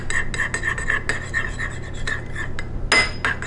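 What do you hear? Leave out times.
A metal spoon beating an egg in a small ceramic bowl.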